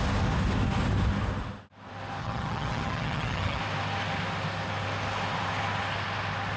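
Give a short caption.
John Deere S790i combine harvester running while threshing wheat, a steady engine and machinery drone.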